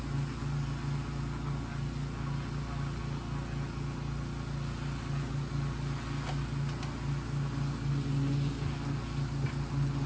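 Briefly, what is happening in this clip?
An engine running steadily with a low, pulsing hum.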